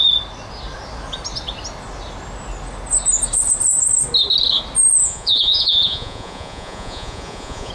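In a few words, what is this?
songbird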